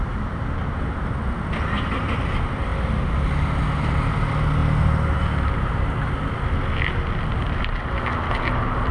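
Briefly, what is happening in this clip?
Steady road traffic.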